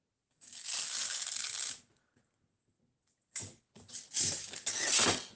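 Metal pins of a pin-art toy sliding and rattling in their frame: one long shush about half a second in, then a run of shorter rattles and clicks near the end.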